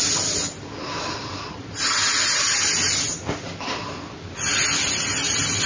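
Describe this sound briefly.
Three long breaths blown by mouth into the valve of an inflatable vinyl paddling pool, each a rush of air, with short quiet pauses for inhaling between them.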